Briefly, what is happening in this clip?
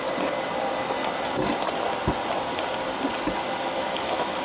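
Underwater clicking and crackling from crabs crawling over each other inside a wire crab trap, their shells and legs knocking together and against the wire.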